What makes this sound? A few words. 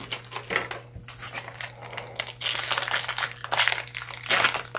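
foil wrapper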